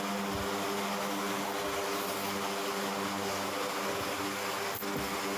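A steady low machine hum over a soft hiss, with a faint click about four and a half seconds in.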